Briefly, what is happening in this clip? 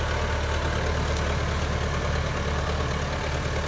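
JCB 3CX backhoe loader's diesel engine working as the front bucket pushes soil.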